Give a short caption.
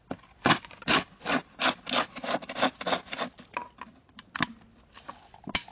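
Plastic soda bottle crinkling and crackling in the hands as it is pierced with a heated nail.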